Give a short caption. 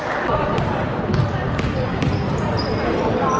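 Basketball game in a large indoor sports hall: a ball bouncing on the wooden court amid players' voices calling out, loud and continuous throughout.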